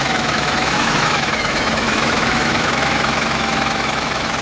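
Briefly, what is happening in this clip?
Iveco Crossway LE city bus backing up.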